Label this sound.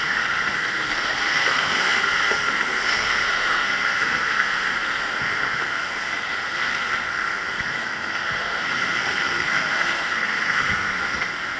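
river water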